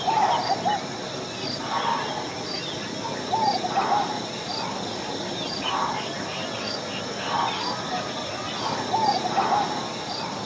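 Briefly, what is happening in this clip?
Wild birds calling over a steady high insect drone.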